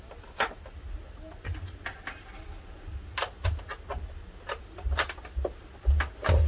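Irregular clicks and light knocks of cable plugs going into a ZX Spectrum Next's sockets and its plastic case being handled. A couple of duller thumps come about six seconds in as the computer is set down.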